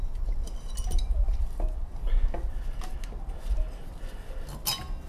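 Scattered metallic clinks and knocks over a low rumble of handling, as the cast cylinder of a Suzuki DR200 single-cylinder engine is worked loose from the crankcase and lifted off its studs. The loudest knock comes near the end.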